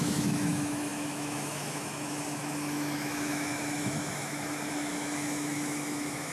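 Fan-type snowmaking gun running: a steady hiss of spray over an even mechanical hum.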